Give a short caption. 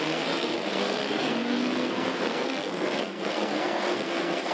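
Many demolition derby cars running and revving at once in the arena, their engine notes rising and falling over one another without a break.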